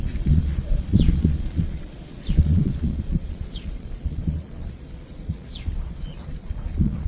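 Outdoor ambience by a shallow stream: irregular low rumbles of wind buffeting the microphone, a bird's short falling whistled calls repeated about once a second, and a steady high hiss.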